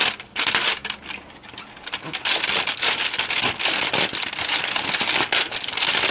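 The perforated cardboard door of a Maltesers chocolate advent calendar being scratched at and torn open by fingers: a run of scratchy crinkling and tearing with a few sharp clicks.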